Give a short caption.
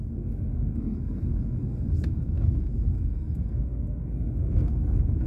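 Steady low rumble of a car's engine and tyres heard from inside the cabin while driving along a city street, with a few faint clicks.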